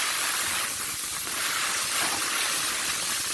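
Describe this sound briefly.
Handheld steam-cleaner wand jetting steam onto a car's bodywork: a steady, loud hiss.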